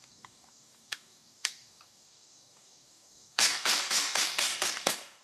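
Umarex TR50 .50 calibre CO2 revolver fired in a fast string of about six or seven sharp pops in under two seconds. Before the shots come two short clicks as the revolver is handled.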